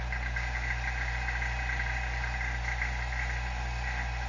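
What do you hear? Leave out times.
Vacuum pump running steadily, pumping down the chamber: an even hum with a higher whine over it.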